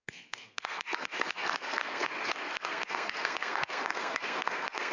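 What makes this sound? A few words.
applause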